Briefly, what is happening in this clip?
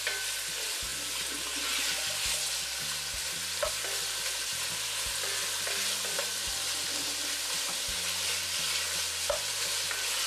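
Meat frying in hot bacon fat in a heavy pot.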